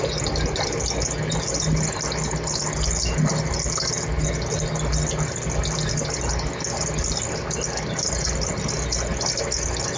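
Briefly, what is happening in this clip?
Aquarium air stones bubbling steadily, a continuous fizz of small bubbles breaking and trickling at the water surface, over a low steady hum.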